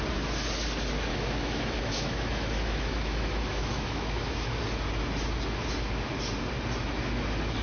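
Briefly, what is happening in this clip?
Steady rumble and hiss inside an 81-765 'Moskva' metro car standing at a station with its doors open.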